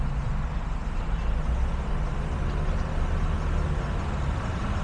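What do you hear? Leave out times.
Car driving on a city street: steady low engine and tyre rumble.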